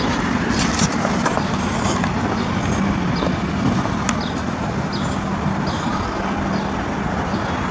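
City street traffic noise: a steady hum of passing and idling cars, with short high chirps and faint clicks over it.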